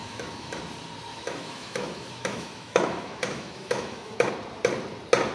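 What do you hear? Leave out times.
Water glugging from a tipped plastic bottle as it is poured into a home-made sand-and-charcoal filter.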